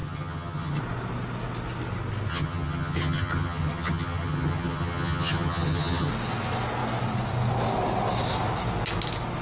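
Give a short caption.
A few light clicks and taps as thin laser-cut wooden pieces and a small glue tube are handled and set down on a wooden tabletop.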